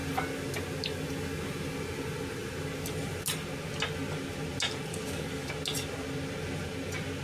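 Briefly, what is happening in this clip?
Hot oil bubbling in a deep-frying pot, with a few sharp pops scattered through, over a steady low hum.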